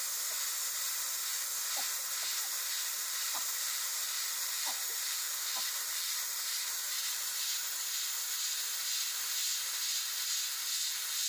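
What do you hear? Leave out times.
Steam jetting hard from a pressure cooker's vent.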